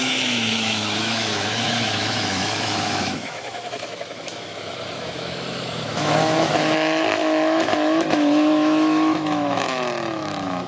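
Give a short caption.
Off-road 4x4 engines revving up and down hard under load, in several clips that cut abruptly from one vehicle to the next.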